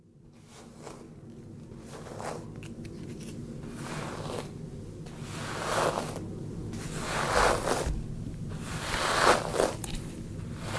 Therapia Rd., London, UK - Brushing Hair with Window Open
Recorded with a pair of DPA 4060s and a Marantz PMD661